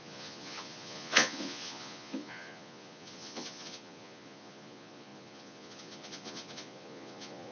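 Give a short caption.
Scattered small clicks and taps from handling oil-painting tools, such as brushes and the palette.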